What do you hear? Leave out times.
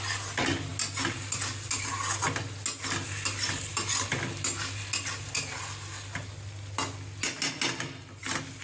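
Chicken curry sizzling in a metal kadai over a steady low hum.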